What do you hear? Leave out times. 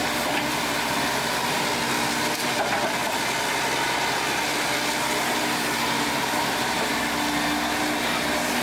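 Volvo EC210D crawler excavator's diesel engine and hydraulics running steadily under load while it digs soil, with a couple of brief knocks.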